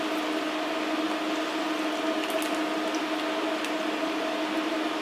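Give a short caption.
Steady electric hum of a running kitchen appliance: a constant two-note drone over a fan-like hiss, with a few faint clicks.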